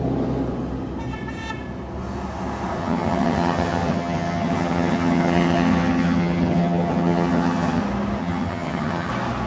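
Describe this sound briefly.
A line of Jeeps drives past, engine and tyre noise swelling and fading as each passes.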